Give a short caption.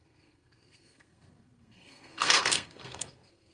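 Small plastic toy pieces handled and set down on a table: irregular sharp clacks and short rattles, about half a dozen louder ones with quieter clicking and rubbing between them.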